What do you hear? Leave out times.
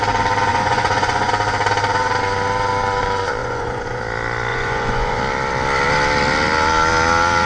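YD 100 two-stroke bicycle engine running through a large expansion-chamber exhaust, its pitch climbing and easing off repeatedly.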